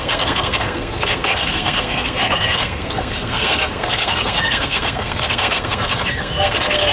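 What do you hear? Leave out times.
Black felt-tip marker drawn across paper in a series of long strokes, with short pauses between them.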